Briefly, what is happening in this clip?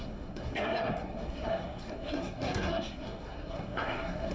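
Table football in play: irregular sharp knocks and clacks of the ball being struck by the plastic men on steel rods and banging off the table walls, with a few very loud shots, one of them scoring a goal.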